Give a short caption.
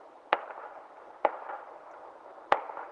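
Aerial fireworks shells bursting: about nine sharp bangs at irregular intervals, each trailing off in a short echo.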